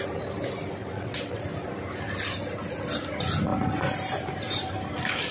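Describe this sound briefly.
Metal spatula scraping and clinking irregularly against a metal kadai while stirring chopped onion, garlic and chilli frying in mustard oil.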